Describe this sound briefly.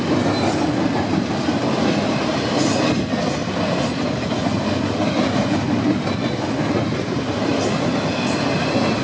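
A loaded double-stack container freight train rolling steadily past at close range: a continuous rumble of steel wheels on rail with scattered clicks and brief squeals.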